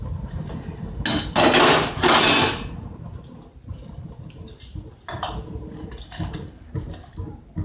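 Stainless-steel kitchen utensils clattering: a run of metal clinks and scrapes lasting about a second and a half, loudest near the end, followed by a few faint taps.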